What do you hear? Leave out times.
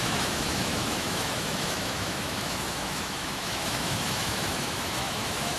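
Surf washing onto a sandy beach: a steady, even rush of waves with slow, gentle swells in loudness.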